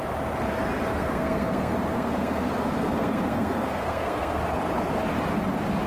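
Boeing 777-300ER's twin GE90-115B turbofans at climb power, a steady rumble with a faint whine, as the airliner climbs out after takeoff.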